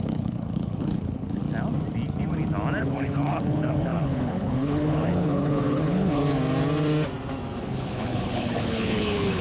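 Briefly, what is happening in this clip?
A racing vehicle's engine revving hard down a dirt track, its pitch climbing and shifting.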